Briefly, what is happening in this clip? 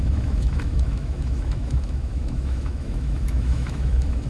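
Vehicle driving along a dirt road, heard from inside the cab: a steady low rumble of engine and tyres, with a few faint clicks.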